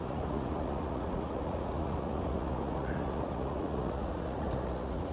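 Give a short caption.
Steady rush of river water pouring over a low weir and running fast past the bank.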